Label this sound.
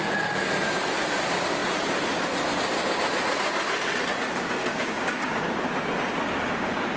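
freight train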